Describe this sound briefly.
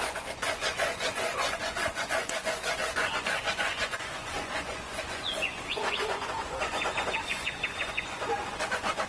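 Pencil sketching on watercolour paper: a steady run of short, scratchy strokes as the lead rubs across the page.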